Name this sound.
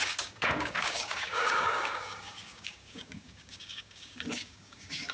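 paper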